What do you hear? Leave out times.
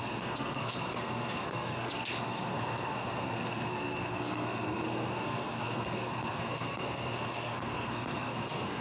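Tennis ball being struck by rackets and bouncing on a hard court during a rally.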